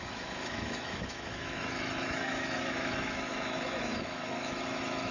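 A small engine or motor running steadily at an even pitch.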